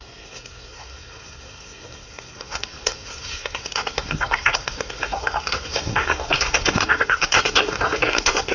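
Handling noise: a rapid, irregular patter of light clicks and rustles that starts about two and a half seconds in and grows busier and louder.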